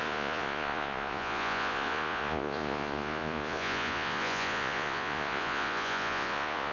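Hockey skate blades scraping and carving the ice in repeated strokes, over a loud, steady rink noise.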